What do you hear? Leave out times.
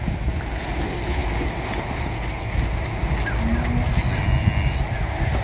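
Steady low rumble of wind and movement on a microphone carried by a rider on a mule herding calves through a dirt corral.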